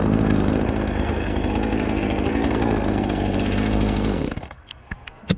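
ECHO CS-450P two-stroke chainsaw running at a steady speed, then shut off about four seconds in, its pitch falling as it winds down. A few light clicks follow.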